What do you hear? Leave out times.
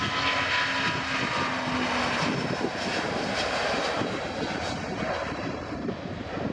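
Airbus A350-900's two Rolls-Royce Trent XWB turbofans running at takeoff thrust during the takeoff roll: loud, steady jet noise.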